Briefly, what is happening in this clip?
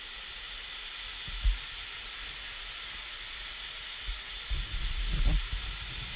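Large-scale rainfall simulator spraying artificial heavy rain from its overhead nozzles: a steady hiss of falling water.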